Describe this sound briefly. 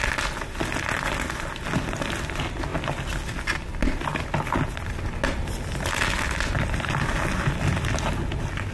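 Green dyed pasted gym chalk blocks being crushed, crunching and crumbling in a steady run of crisp crackles.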